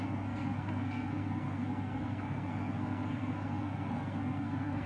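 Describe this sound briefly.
Steady low mechanical hum of a kitchen appliance running, with a few faint light clicks scattered through it.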